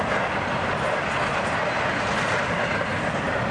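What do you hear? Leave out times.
Double-stack intermodal well cars of a freight train rolling past: steady noise of steel wheels running on the rails.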